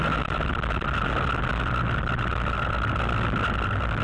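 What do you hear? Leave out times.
An autocross car's engine heard from inside the car, loud and steady in level, its pitch climbing and dropping again and again with throttle and gear changes as it drives hard on a dirt track. A steady high-pitched whine runs underneath.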